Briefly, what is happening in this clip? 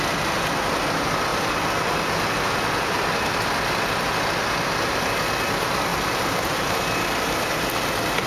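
Emergency vehicles' engines idling, a steady engine rumble with a constant noisy haze.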